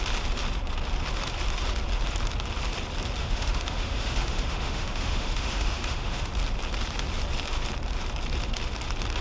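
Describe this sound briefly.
Heavy rain hitting a 2010 Toyota Camry's windshield and roof at highway speed, an even hiss over the steady low rumble of tyres on the wet road, heard from inside the cabin.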